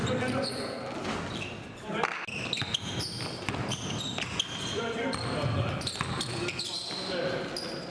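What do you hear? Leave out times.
A basketball bouncing repeatedly on a gym floor during live play, with sneakers squeaking and players' voices calling out in the hall.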